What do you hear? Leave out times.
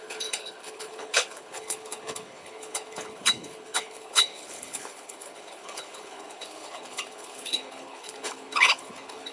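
Small knife tip picking and scraping on a steel saw blade: scattered light clicks and ticks of metal on metal as the masking is worked off the etched logo.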